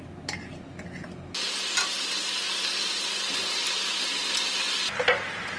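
Red sauce sizzling in a frying pan, a steady hiss that starts abruptly about a second in, after a quiet moment with a few small ticks. Near the end the hiss drops away into soft knocks and plops as fried chicken pieces are pushed off a tray into the sauce with chopsticks.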